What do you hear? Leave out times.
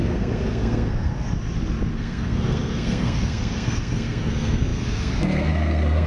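Diesel engines of silage machinery running steadily: a Fiat 110-90 tractor hauling a silage trailer and a John Deere 6950 forage harvester, heard in several short shots.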